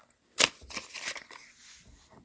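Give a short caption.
A small cardboard box being opened and handled, with its paper leaflet rustling: scraping and crinkling of card and paper, broken by a few sharp clicks.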